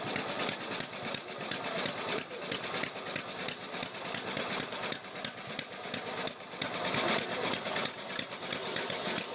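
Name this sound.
motorcycle engine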